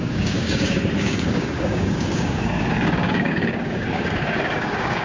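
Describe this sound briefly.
Suburban electric multiple-unit train rolling out past the platform, its cars rumbling and wheels clattering over the rails.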